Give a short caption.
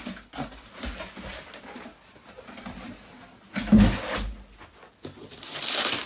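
Plastic stretch wrap and bubble wrap crinkling and tearing as a wrapped cardboard box is opened and its contents pulled out, in long crackling stretches.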